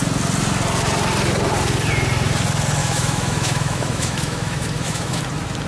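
A low, steady engine hum, likely a passing motor vehicle, that swells to its loudest about one and a half seconds in and then eases off. A bird gives a short chirp a little past one and a half seconds in and again near the end.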